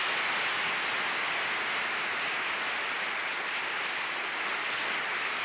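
Studio audience applauding steadily, easing off near the end.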